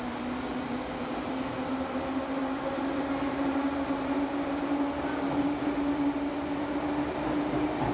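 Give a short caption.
JR 205-series electric commuter train pulling out of an underground station.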